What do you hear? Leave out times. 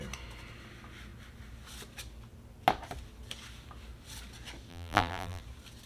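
Tarot cards being shuffled by hand and dealt onto a wooden tabletop.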